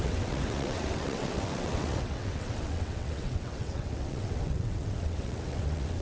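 Large ocean waves breaking and churning into whitewater, with wind buffeting the microphone as a steady low rumble. The high hiss drops away about two and a half seconds in.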